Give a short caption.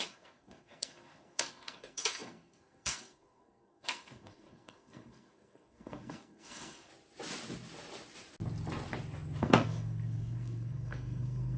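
Scattered knocks and clatters of the stainless-steel tuber stick-cutting machine being handled.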